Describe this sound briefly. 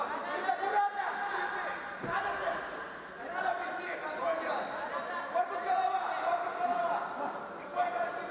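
Several people shouting and talking over one another in a large, echoing hall.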